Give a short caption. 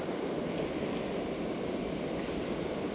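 Ocean surf breaking and washing up a sandy beach, a steady rush of waves with wind on the microphone.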